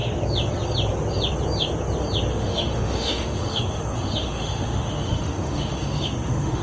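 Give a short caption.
Young chicks peeping nonstop.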